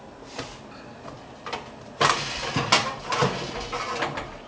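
Knocks, scrapes and clatter of a metal pan and rack being handled at a countertop oven as pork loins are taken out. The loudest knocks come about halfway through, followed by a short run of rattling.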